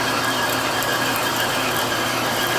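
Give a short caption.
Metal lathe running steadily as a parting tool is fed in to cut off a piece of Delrin plastic: an even machine hum with faint higher tones.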